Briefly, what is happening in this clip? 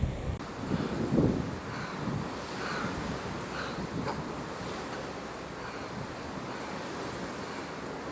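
Wind buffeting the microphone over a steady hiss of sea surf.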